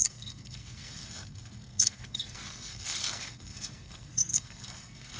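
Hand pruning shears snipping cucumber side stems: a few short, sharp, high clicks about two seconds apart, with the leaves rustling as the vines are handled.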